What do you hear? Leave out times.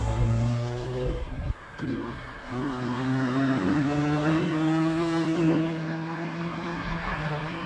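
Chevy Cruze 1.8-litre four-cylinder with a ZZP cat-back exhaust pulling away and accelerating hard. The engine note climbs and drops back several times as it shifts.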